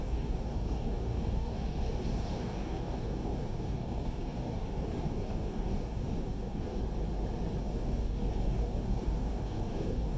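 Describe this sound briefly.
Steady low rumble of a tractor-trailer's diesel engine and tyre noise, heard inside the cab while cruising at highway speed.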